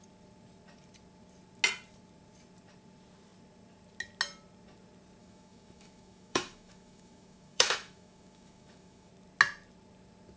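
Metal serving tongs clinking against a stainless steel pan and a ceramic plate while plating food. About seven separate sharp clinks, one to two seconds apart, over a faint steady hum.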